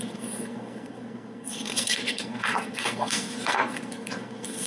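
Pages of a large hardcover picture book being turned and handled: paper rustling, with a cluster of crisp snaps and flicks about one and a half to three and a half seconds in.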